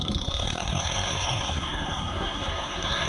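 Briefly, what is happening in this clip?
Kubota M6040SU tractor's four-cylinder diesel engine running.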